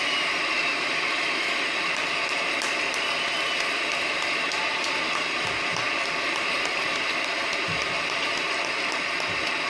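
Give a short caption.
Audience applauding steadily.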